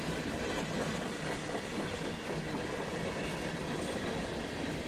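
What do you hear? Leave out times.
Freight train cars rolling past at speed close by: a loud, steady rumble and rattle of steel wheels on the rails.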